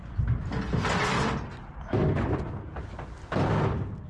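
Truck door slammed shut: a rustle, a sharp knock just after two seconds, then the loudest slam about three and a half seconds in, over a low hum.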